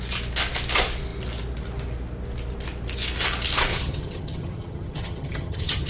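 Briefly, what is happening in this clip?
Trading cards being handled and stacked: a few brief, sharp rustling swishes as cards are slid and flipped onto a pile.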